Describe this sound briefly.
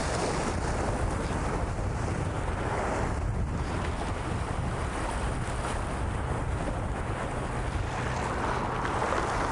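Strong wind buffeting the microphone over the steady wash of ocean surf against a jetty.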